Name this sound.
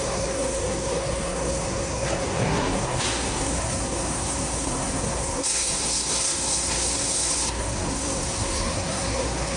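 plasma cutter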